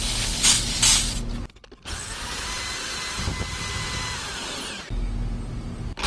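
Electric drill running steadily with an Irwin cobalt bit, drilling out a seized steel bolt in a mower deck spindle housing, the bit kept cool with oil. The sound drops out briefly a little over a second in and changes tone twice later on.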